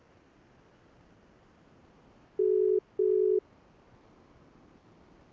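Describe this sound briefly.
Telephone ringing tone.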